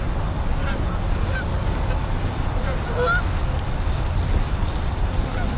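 A flock of geese flying over, honking faintly in a few short calls, over a steady low wind rumble on the microphone.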